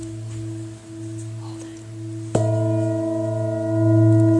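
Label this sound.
singing bowl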